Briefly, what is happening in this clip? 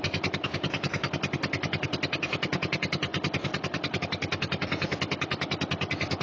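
Motor boat's engine chugging in a fast, steady rhythm.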